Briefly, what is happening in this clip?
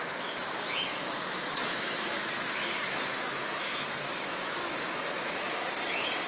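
Steady road traffic noise, with engines and tyres of passing vehicles.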